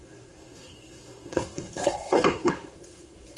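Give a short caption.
Metal spoon and kitchen containers clinking against a glass mixing bowl as a teaspoon of salt is measured into flour.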